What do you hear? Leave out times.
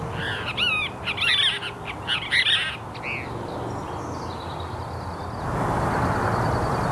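Cassin's kingbirds calling: repeated bursts of quick, sweeping chatter notes.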